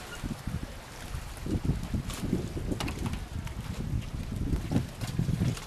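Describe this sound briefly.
Wind buffeting the camcorder's microphone in uneven low gusts, with a few light knocks among it.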